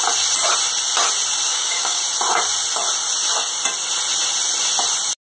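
Chopped tomatoes and onion frying in oil in a steel kadhai, sizzling steadily while a spatula stirs and scrapes against the pan, making short scrapes and taps. The sound cuts out for an instant near the end.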